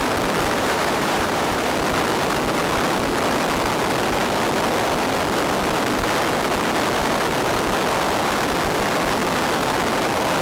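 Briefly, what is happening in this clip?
Steady, even rushing noise with no pitch in it, holding at one level throughout, on the audio of a model plane's FPV video feed.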